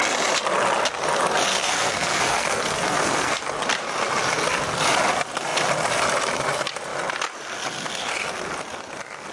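Skateboard wheels rolling on concrete pavement, with several sharp clacks of the board hitting the ground, fading out over the last couple of seconds.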